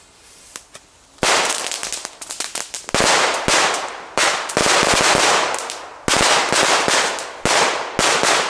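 A homemade mat of silver crackers (small firecrackers) going off after a faint hiss: a rapid, uneven chain of sharp bangs with echoing tails that starts about one and a half seconds in and runs for about seven seconds, then one last bang near the end.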